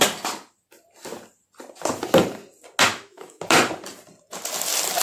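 Hands rummaging in clear plastic storage boxes: three sharp plastic clacks a little over half a second apart from about two seconds in, then a rustle of plastic wrapping near the end.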